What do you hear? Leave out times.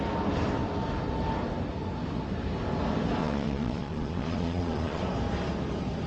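Rolls-Royce Trent XWB jet engines of a Japan Airlines Airbus A350 at takeoff thrust as it climbs away: a steady roar with a faint whine that slowly drops in pitch.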